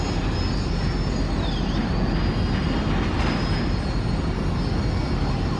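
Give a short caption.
Boeing 777-300ER's GE90 jet engines, a steady heavy rumbling noise as the airliner lands and rolls out on the runway.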